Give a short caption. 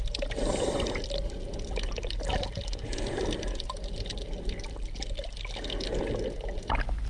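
Water heard through a snorkeler's camera held underwater: muffled water noise with small clicks and bubbling.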